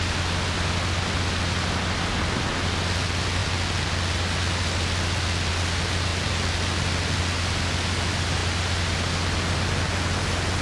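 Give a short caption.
Robinson R22 helicopter in steady cruise flight, heard from the cabin: a constant low engine and rotor drone under heavy wind rush.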